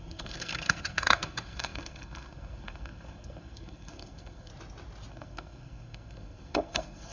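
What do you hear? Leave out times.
Paper pages of a booklet being handled and turned, rustling and crinkling in short bursts.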